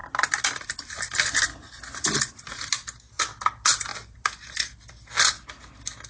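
Plastic body shell of an HO-scale model locomotive being worked off its chassis by hand: irregular clicks and short scrapes of plastic flexing and sliding as the clips let go.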